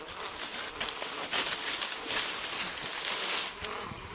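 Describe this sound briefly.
Dry coconut palm fronds and husk fibre crackling and rustling as they are pushed and handled in the crown of the tree.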